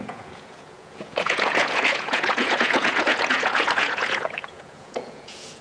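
Liquid sloshing and clattering in a small jar of ceramic pigment as it is handled, a dense rapid rattle that starts about a second in and lasts about three seconds.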